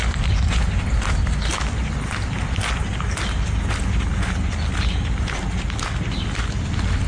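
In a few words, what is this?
footsteps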